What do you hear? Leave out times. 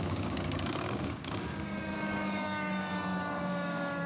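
Fire trucks responding.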